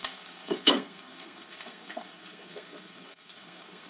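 Dried red chillies, onion and spices sizzling in hot oil in an iron kadai as a perforated steel spatula stirs them, with a sharp knock of the spatula about a second in.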